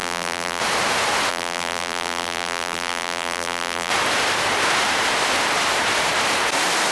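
Rain falling steadily: a loud, even hiss with no breaks.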